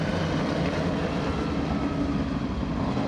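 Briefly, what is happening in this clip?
Engine of a vintage-class dirt-track race car lapping the oval, its note falling and climbing again as it goes round.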